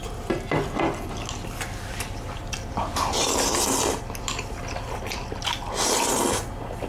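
A few light clicks of dishes and chopsticks, then two slurps, about two and a half seconds in and again near the end, as hot glass noodles and soup are sucked up from a bowl.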